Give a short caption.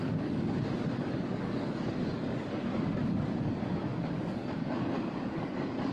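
Double-stack intermodal freight cars rolling past: a steady rumble of steel wheels on the rails, with a few faint clicks.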